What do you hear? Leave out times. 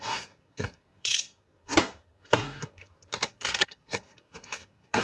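Plastic model kit parts being handled: quick runs of small clicks and clatters of hard plastic.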